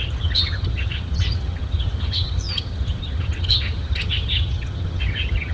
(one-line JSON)
{"title": "清水村, Nangan Township - Birdsong", "date": "2014-10-14 14:52:00", "description": "Birdsong\nBinaural recordings\nSony PCM D100+ Soundman OKM II", "latitude": "26.15", "longitude": "119.94", "altitude": "55", "timezone": "Asia/Taipei"}